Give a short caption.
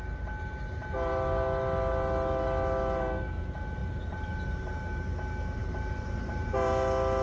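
GE ES44AC diesel locomotive approaching with its engine rumbling.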